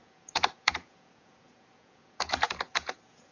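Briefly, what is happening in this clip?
Computer keyboard keys clicking as a word is typed.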